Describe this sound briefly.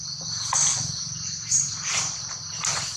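Steady high-pitched chorus of insects chirring.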